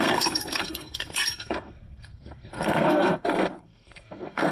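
Handling noises: rattling and scraping with quick clicks, a longer rustling scrape about three seconds in, and a single sharp click near the end.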